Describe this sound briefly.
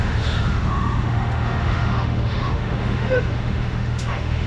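Steady low drone of a vehicle engine running, with a few short high calls above it.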